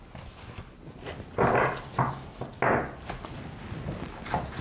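A deck of oracle cards being handled on a cloth-covered table: a few quick rustling slides and taps of cards, the loudest about two and three seconds in.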